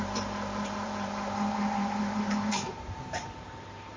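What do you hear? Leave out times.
Vertical injection moulding machine for power-cord plugs running mid-cycle.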